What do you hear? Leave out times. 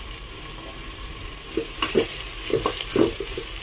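Chopped onion and garlic sizzling steadily in hot oil in a metal pot.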